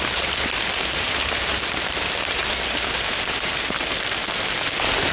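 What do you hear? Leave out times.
Steady rain falling, with many individual drops ticking close by.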